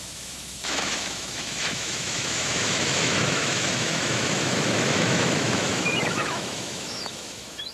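A rushing noise that comes in about a second in, swells for several seconds and then fades away, with a few faint high gliding whistles as it dies down.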